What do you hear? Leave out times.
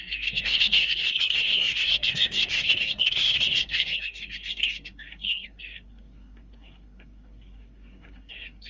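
Budgerigars chattering and warbling in long, fast runs: a male budgie's courtship chatter.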